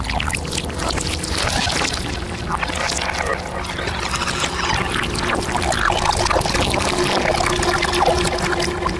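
Milk pouring and spreading, with dense wet crackling and bubbling. A low steady tone comes in a little past the middle.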